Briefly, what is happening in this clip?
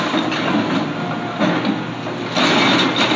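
Excavator tearing into a wooden house, with cracking and crunching of timber and siding over the machine's running engine.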